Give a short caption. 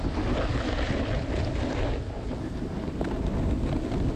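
Wind rushing and buffeting the microphone while riding fast down a ski slope, with edges scraping and hissing over chopped-up snow.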